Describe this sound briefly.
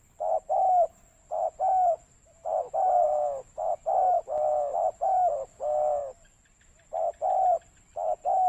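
Spotted dove cooing.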